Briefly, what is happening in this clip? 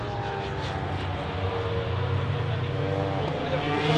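MotoGP racing motorcycles' four-stroke 1000 cc engines at racing revs, accelerating past.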